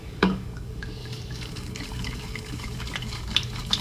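Liquor poured from a bottle into a plastic sports-drink bottle, trickling and glugging faintly, with a sharp click about half a second in.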